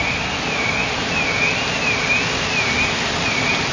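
Hail falling on a street, a steady dense hiss of hailstones striking the road. A thin high tone wavers up and down about twice a second throughout.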